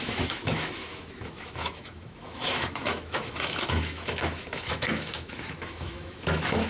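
Scissors slitting packing tape on a cardboard shipping box, with small scattered snips and scrapes, then the cardboard flaps being pulled open with several sharp knocks and rustles in the second half.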